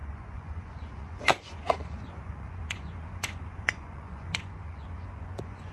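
Sharp cracks of golf clubs striking balls on a driving range, about seven scattered a second or so apart. The loudest comes about a second in and the last just before the end, over a low steady background rumble.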